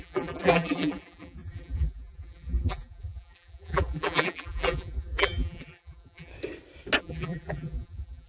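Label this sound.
handling noise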